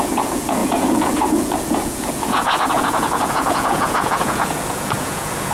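Quill pen scratching across paper in short, irregular strokes, thinning out to a faint steady hiss near the end.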